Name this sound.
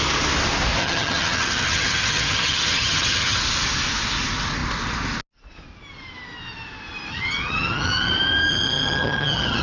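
siren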